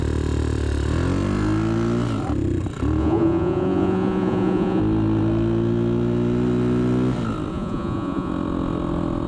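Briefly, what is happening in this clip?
Dirt bike engine revving.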